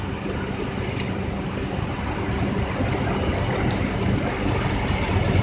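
Steady low rumble and hum of a motor vehicle's engine running, growing a little louder toward the end, with a few faint ticks.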